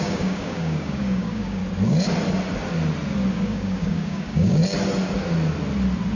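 Audi S4 B8's 3.0 supercharged V6 idling through a Capristo valved exhaust set to cruise mode, blipped four times from idle about every two and a half seconds. Each rev rises sharply and drops straight back to idle.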